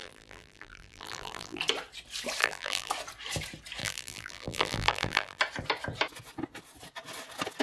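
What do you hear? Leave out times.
Steel wool scrubbing the brass base of a kerosene stove by hand in rough rubbing strokes, broken by abrupt cuts.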